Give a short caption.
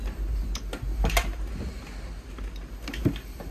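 Irregular sharp creaks and ticks from a high-rise apartment's window frames and fittings as the building sways in a strong earthquake, growing sparser.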